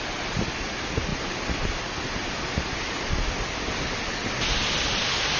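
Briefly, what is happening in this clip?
Birthi Falls, a tall waterfall pouring down a rock face, rushing steadily.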